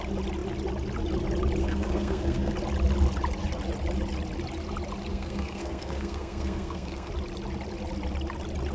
Franklin Ave, Nelsonville, OH, USA - BuchtelOhioLocalSpring
A spring on private land where local residents come to fill jugs of drinking water. The spring pours from 3 clay pipes coming out of concrete face, into concrete trough with drain in middle. It's a very large spring said to be draining from an old flooded mine and may contain high levels of aluminum.
28 September 2019